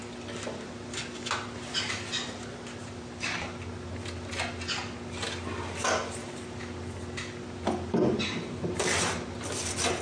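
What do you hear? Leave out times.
Light clicks and taps of small wooden strips and hand tools being handled on a wooden workbench.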